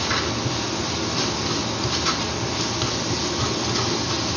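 Diced onions frying in oil in a nonstick pan: a steady, gentle sizzle, with a wooden spoon scraping and stirring through them now and then and a sharp tap near the end.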